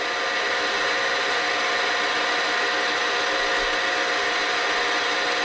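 Vertical milling machine running steadily with a wiggler turning in its spindle: a low, even hum with a few steady tones and no cutting.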